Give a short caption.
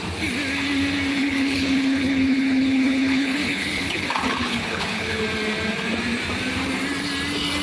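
Engine-driven concrete mixer running steadily.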